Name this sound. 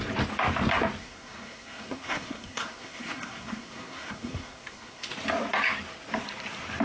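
vacuum cleaner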